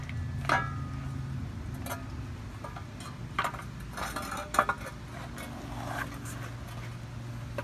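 Metal relocation bracket and plastic evap canister knocking and clinking together as the canister is fitted onto the bracket. A sharp clank with a short metallic ring opens it, another comes about half a second in, and lighter clinks and knocks follow, the loudest about four and a half seconds in.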